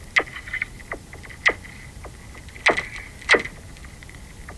Fobney Island Nature Reserve Reading UK - Cracking Lake Ice
I put a couple of Hydrophones just below the surface of the frozen lake, the ice was roughly 4cm thick and cracked under my weight producing the sounds as I walked on it. Olympus LS10
South East, England, United Kingdom, 13 February 2021, ~09:00